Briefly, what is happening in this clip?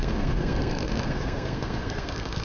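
Paramotor engine running steadily in flight, a constant drone, with wind rumble on the microphone.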